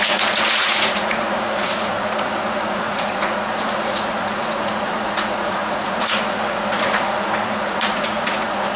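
Paper wrapping around a bouquet of flowers, crinkling: a burst of rustling about half a second to a second in, then scattered single crackles, over a steady faint hum.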